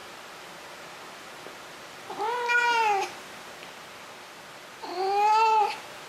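A Scottish Straight cat meowing twice. Each meow is drawn out for about a second, rising and then falling slightly in pitch, and the two come about three seconds apart.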